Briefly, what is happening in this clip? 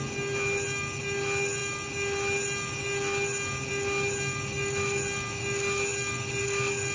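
Micro CNC mill's spindle whining as its small end mill cuts aluminium, milling a round pocket.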